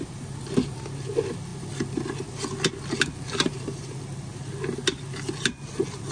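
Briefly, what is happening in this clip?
A kitchen utensil stirring flour into the spices in a saucepan, scraping and clicking irregularly against the pan as the thickener for an enchilada sauce is worked in.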